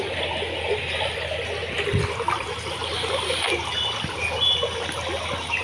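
Steady trickle of running water in an otter pool, with a single sharp click about two thirds of the way through.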